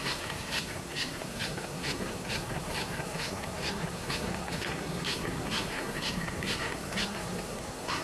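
Small hand spray bottle misting a watered-down PVA glue mix onto loose model railway ballast, in quick short squirts at about two or three a second, soaking the ballast to lock it in place.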